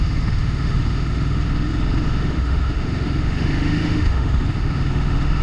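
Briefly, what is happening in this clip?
Motorcycle engine running while riding, its pitch rising and falling several times with the throttle.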